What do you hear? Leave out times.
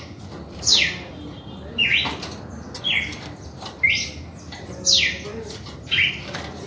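Red-crested cardinal calling.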